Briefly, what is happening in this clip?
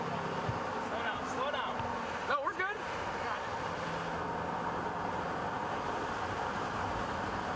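Steady rushing of wind and road noise inside a moving chase vehicle approaching a tornado.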